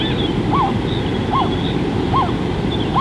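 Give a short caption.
Wild birds calling over a steady low background rumble.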